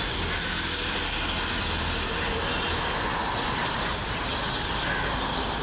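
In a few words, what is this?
crow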